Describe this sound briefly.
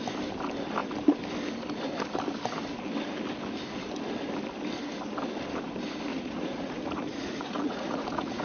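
Mountain bike riding fast over a sandy dirt track: the tyres rolling with a steady crackling hiss, and the bike rattling and clicking over bumps, with a few sharper knocks.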